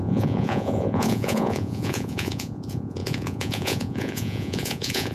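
Quick, irregular crinkles and small clicks of clear plastic packaging and a PCIe Wi-Fi card being handled, thickening from about a second in.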